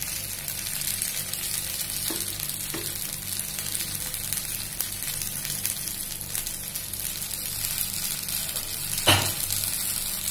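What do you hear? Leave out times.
Batter sizzling in hot oil in the cups of a kuzhi paniyaram pan, a steady hiss.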